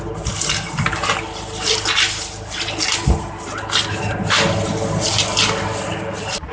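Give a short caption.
Hands rubbing and squeezing wet cucumber leaves in a plastic bowl in a stainless steel sink.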